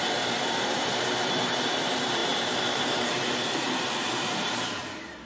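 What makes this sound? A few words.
hand dryer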